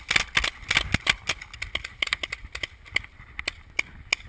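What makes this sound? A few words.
paintball marker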